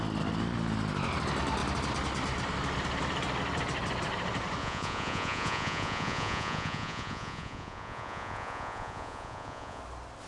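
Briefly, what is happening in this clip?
A vehicle engine running.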